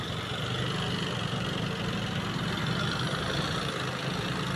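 Motorcycle engine and exhaust running steadily while riding, a constant low drone with no change in pitch.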